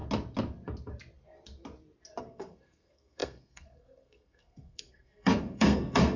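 A spoon knocking and scraping against a wide pan while tomato sauce is spread over the food in it. Scattered taps give way, near the end, to a quick run of about five loud knocks, roughly three a second.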